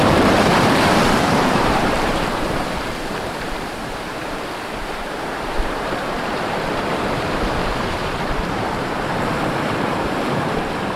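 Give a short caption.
Small surf waves washing in over rocks and sand at the shoreline and draining back, rising and falling in surges.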